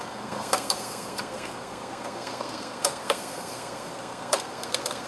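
A string of irregular, sharp light clicks, about eight or nine of them, over the steady whir of a running desktop PC's fans.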